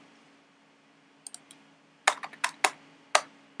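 Computer keyboard keystrokes: a short run of about eight sharp key taps in the second half, after a couple of faint ones.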